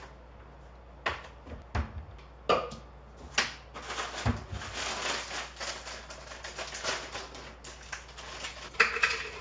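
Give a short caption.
Kitchen prep clatter of containers and utensils being handled.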